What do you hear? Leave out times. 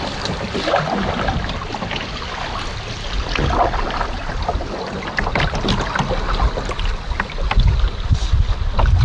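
Water rushing and splashing around a solo Esquif Echo canoe on a fast spring-melt river, swelling and easing irregularly.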